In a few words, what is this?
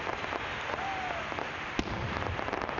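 fireworks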